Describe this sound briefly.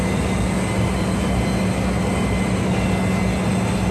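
Loud, steady machinery drone with a low hum and faint thin high whines, unchanging throughout: the running machinery of a ship's engine room.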